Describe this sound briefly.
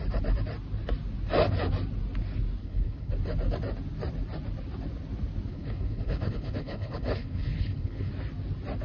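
Coloured pencil scratching on sketchbook paper in short, light strokes, faint throughout.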